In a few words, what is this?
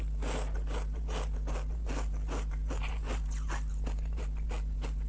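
ice chewing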